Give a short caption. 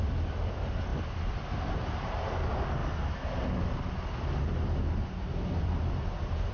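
Street traffic passing close by, several vehicles swelling past one after another over a steady low rumble.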